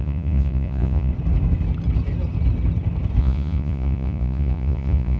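Steady low rumble of wind buffeting the microphone on a small fishing boat at sea, over the boat's running noise, with a faint steady high-pitched whine underneath.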